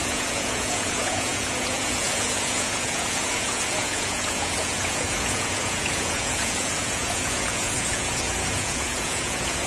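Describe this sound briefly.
Steady watery hiss and spatter of water churned by a running ultrasonic mist maker in a paludarium.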